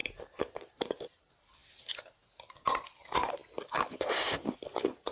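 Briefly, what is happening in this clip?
Close-miked biting and chewing of a white block of edible clay dipped in clay paste: dense crisp crunches throughout.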